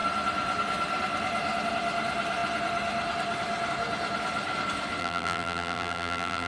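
A running DTF printer's steady machine hum, with a steady high whine over a noisy hiss.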